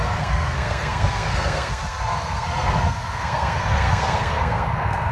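Distant tree-cutting machinery running steadily, heard through a low rumble on the phone microphone.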